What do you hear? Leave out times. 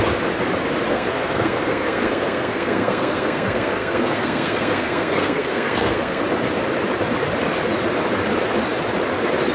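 Steady rush of a flowing river, with a few sharp clicks now and then.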